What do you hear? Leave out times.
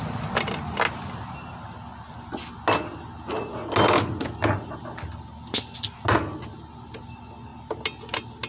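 Handling clatter on a two-stroke leaf blower's engine: sharp clicks and knocks of hands and tools.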